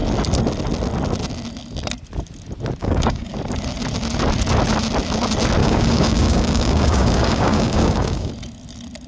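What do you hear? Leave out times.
A bicycle ridden along paved paths, heard from the bike's own camera: tyre rumble, rattling with sharp clicks, and wind on the microphone.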